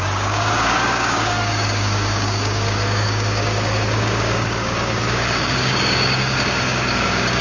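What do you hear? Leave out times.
International Harvester 956 XL tractor's six-cylinder diesel engine running steadily as it pulls a reversible plough across the field.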